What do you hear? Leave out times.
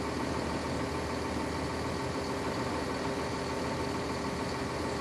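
Cummins ISC inline-six diesel engine of a 1999 NovaBus RTS transit bus, heard from inside the bus, running steadily at an even pitch that does not change.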